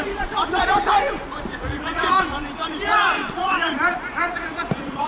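Footballers' voices calling out across the pitch during play, with a ball struck once about four and a half seconds in.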